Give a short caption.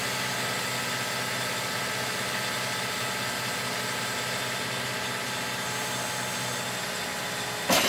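JCB 531-70 telehandler's diesel engine running steadily while the telescopic boom is raised, extended and lowered, its pitch dipping and rising again several times. A few sharp clunks stand out.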